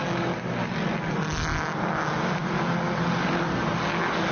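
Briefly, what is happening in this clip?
Several oval race car engines running together as a pack laps the track, their pitch rising and falling over and over as the cars accelerate down the straights and ease for the bends.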